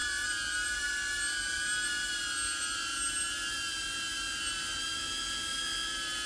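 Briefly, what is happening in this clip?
DJI Avata drone's motors and ducted propellers whining at a steady high pitch.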